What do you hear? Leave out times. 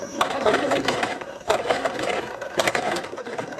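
The steel cutter discs of a twin-shaft shredder crunching and cracking a hard plastic toy garbage truck.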